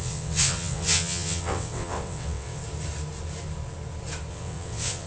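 Steady low hum with a few short, light clicks and rustles scattered through it.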